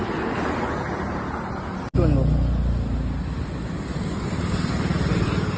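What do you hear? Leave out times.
Road traffic noise from cars passing on a city street, a dense steady rumble.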